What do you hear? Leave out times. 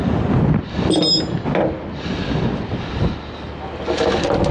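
Steel tie-down chains clinking and clanking against the flatbed trailer's deck and frame, with a ratchet load binder being handled. The knocks come irregularly, some with a short metallic ring.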